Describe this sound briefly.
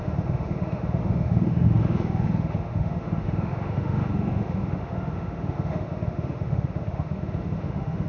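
Motorcycle engine running while riding through town streets, heard from the bike.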